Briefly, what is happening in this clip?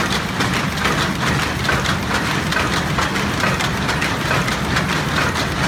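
1930 weaving loom running, a loud, unbroken mechanical clatter of rapid wooden and metal knocks.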